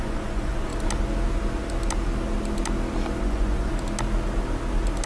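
Sharp clicks of a computer mouse button, about one a second and unevenly spaced, over a steady low hum.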